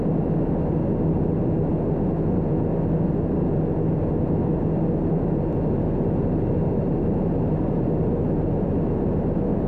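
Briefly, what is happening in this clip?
Daher TBM 960 in flight: the steady drone of its Pratt & Whitney PT6E turboprop engine and five-blade propeller, heard in the cabin, with a constant low hum and no change in pitch or level.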